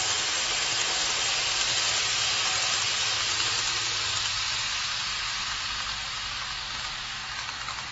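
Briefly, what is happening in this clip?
N-gauge model train running on the layout track: a steady hissing rolling noise with a low motor hum.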